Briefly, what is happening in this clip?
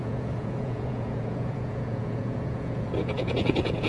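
A coin scraping the coating off a scratch-off lottery ticket in quick, rapid strokes.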